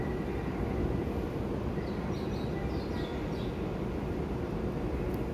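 Steady low rumble and hum of a running station escalator, mixed with platform background noise; a few faint high chirps come through around the middle.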